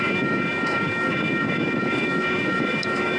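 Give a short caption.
Freight train of empty autorack cars rolling past, with the rumble and clickety-clack of steel wheels on rail and a steady high-pitched squeal of several tones from the wheels throughout.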